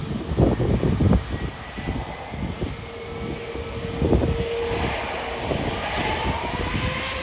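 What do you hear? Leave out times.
Twin-engine jet airliners taxiing at idle thrust, their engines whining with a steady tone.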